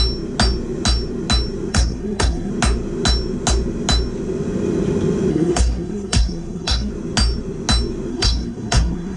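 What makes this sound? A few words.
anvil hammering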